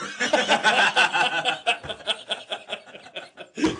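Several men laughing hard together, breaking out suddenly, with a fresh burst of laughter near the end.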